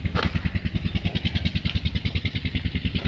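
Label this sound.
tractor engine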